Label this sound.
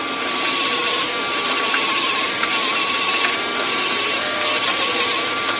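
callus remover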